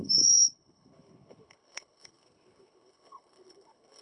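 A single short, loud blast on a gundog whistle near the start: one high, steady tone lasting about half a second. A few faint clicks follow about two seconds in.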